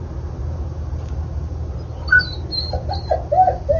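Dog whining in a string of short, high whimpers that start about halfway through, the separation-anxiety whining of a dog left alone once its owner is out of sight.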